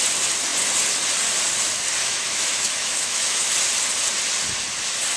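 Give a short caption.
Damaging straight-line thunderstorm winds with driving heavy rain.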